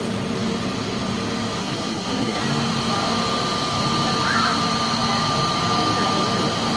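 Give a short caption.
Jet airliner's engines running at taxi power as it rolls onto the stand: a steady rush with a held whine.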